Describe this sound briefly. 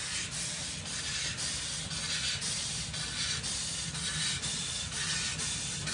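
Half-scale Tom Thumb replica steam locomotive running on narrow-gauge track.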